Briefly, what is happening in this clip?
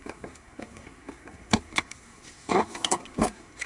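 Hard plastic pieces of a Crazy Octahedron Plus twisty puzzle clicking and clattering as they are handled and fitted together, in irregular bursts of sharp clicks with a few duller knocks.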